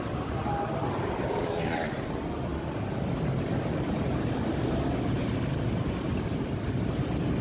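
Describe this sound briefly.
Riding a Honda Beat scooter through traffic on a rain-wet road: the scooter running at a steady cruise under heavy, even wind rumble on the phone's microphone, with other motorcycles and cars around.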